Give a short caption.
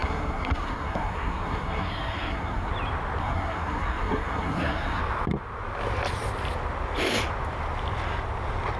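Wooden beehive boxes and frames being handled: scattered knocks and scrapes of wood on wood.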